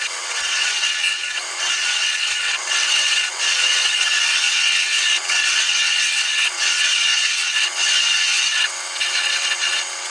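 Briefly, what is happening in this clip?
Bowl gouge cutting very hard, dense red mallee burl spinning on a wood lathe, a continuous scraping cut over the lathe's running.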